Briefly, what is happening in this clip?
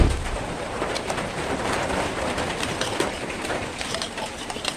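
Spaghetti meat sauce simmering in a pot, a steady soft crackle.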